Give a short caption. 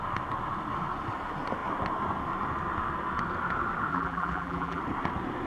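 H0-scale model train running on the track: a steady whine with light, irregular clicks.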